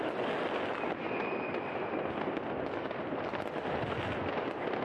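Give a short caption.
Many fireworks and firecrackers going off at once: a dense, steady din of bangs and crackles.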